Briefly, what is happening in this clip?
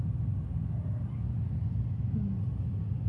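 Steady low rumble throughout.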